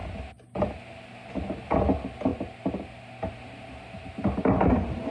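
Kitchen clatter: a run of knocks and clinks from dishes, utensils and cookware being handled, busiest from about four and a half seconds in, over a faint steady hum.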